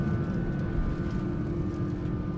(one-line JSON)
{"title": "Saint-Nazaire, France - Le vent s'emportera...", "date": "2015-09-22 19:59:00", "description": "Le vent s'engouffre dans l'allée entre deux usines. Comme un intrus, il tente de passer un portail en fer, sans parvenir à l'ouvrir.", "latitude": "47.28", "longitude": "-2.20", "altitude": "4", "timezone": "Europe/Paris"}